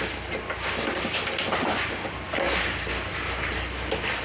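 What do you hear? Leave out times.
Light clicks and taps of corrugated stainless steel flex line fittings being handled and threaded onto a valve's connections by hand.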